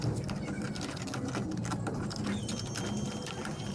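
Irregular small clicks and rattles of hands working on a fuel pump assembly, fastening the pump and its wiring clip.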